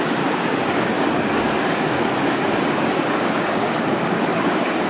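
A rocky mountain stream rushing steadily over stones.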